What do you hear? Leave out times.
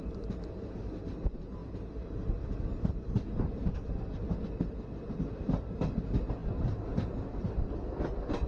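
Ernad Express passenger train running on the track, heard at an open coach door: a steady rumble of wheels on rail with irregular clicks over rail joints and points.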